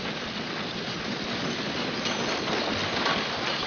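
Horse-drawn stagecoach approaching: a dense clatter of hoofbeats and rattling wooden wheels that grows slowly louder.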